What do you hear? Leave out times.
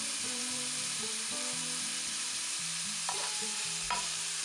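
Biltong and diced green peppers sizzling as they fry in a pan while being stirred, with a few sharp clicks of the utensil against the pan.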